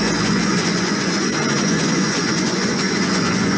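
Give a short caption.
Car engine running and road noise heard from inside the cabin on a rough dirt road, with a steady hum throughout.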